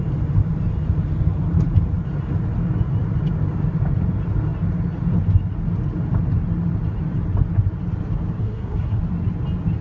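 Steady low rumble of a car on the move, heard from inside the cabin, with a few faint clicks.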